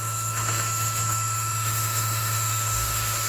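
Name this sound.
toy water pump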